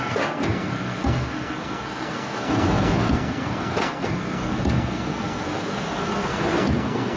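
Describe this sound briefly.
Hydraulic roof-sheet crimp-curving and roll forming machine running.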